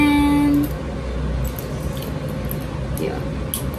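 A woman's brief hum at one steady pitch, under a second long, then a few faint small clicks of a bag's metal padlock and key being handled.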